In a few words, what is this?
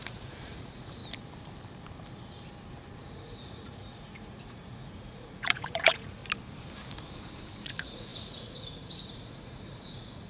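outdoor ambience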